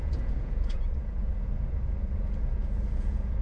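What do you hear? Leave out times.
Diesel engine of a Scania S500 truck running steadily at low revs as the truck rolls slowly to a stop.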